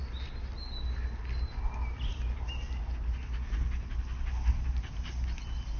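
A Kerry blue terrier panting close by, over a steady low rumble.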